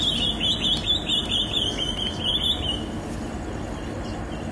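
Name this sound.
bird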